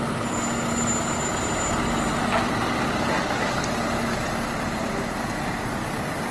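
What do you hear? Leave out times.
London double-decker buses pulling away and turning at low speed, engines running with a steady low hum.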